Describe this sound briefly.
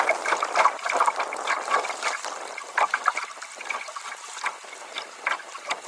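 Water splashing and lapping against the bow of a wooden kayak moving through choppy river water, in many short irregular splashes.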